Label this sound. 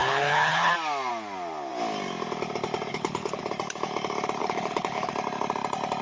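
chainsaw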